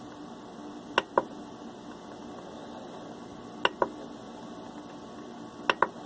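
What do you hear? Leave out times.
Rotary encoder knob on a 3D printer's LCD controller clicking as it is worked through the menus: three pairs of sharp clicks as it is pressed and released.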